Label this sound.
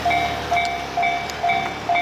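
crossing bell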